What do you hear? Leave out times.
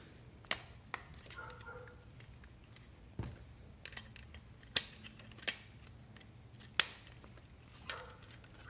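Sharp plastic clicks and snaps, about seven of them.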